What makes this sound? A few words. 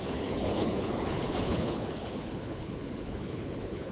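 ocean surf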